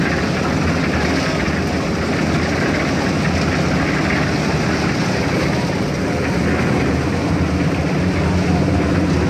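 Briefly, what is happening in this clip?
Portable concrete mixer running steadily, its engine humming as the drum turns and mixes wet concrete, with a few scrapes of a shovel in the wet concrete.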